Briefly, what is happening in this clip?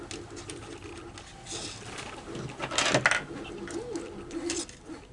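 Small handling noises of an M5 bolt being pushed through a plastic endstop microswitch and its wooden spacer by hand: scattered light clicks and rubs.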